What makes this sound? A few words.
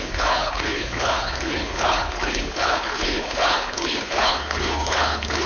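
crowd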